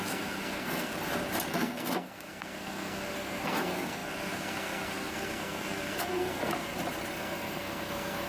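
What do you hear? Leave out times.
1995 JCB 217 backhoe loader's diesel engine running steadily while the backhoe arm is worked, with a few metallic knocks.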